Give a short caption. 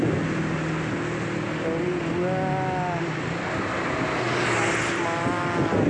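Street traffic with engines running and wind on the microphone.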